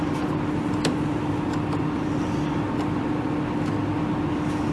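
A steady background hum, one tone held over a low rumble, with a few faint small clicks from wires and a screwdriver being handled at a terminal block.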